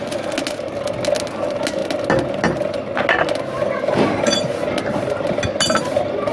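Irregular clinks and knocks of a wooden pattern, metal moulding flasks and hand tools being handled and set down around a sand-casting mould on a stone floor, over a steady hum.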